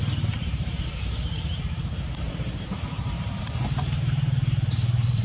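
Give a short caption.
Low engine rumble from a motor vehicle that fades.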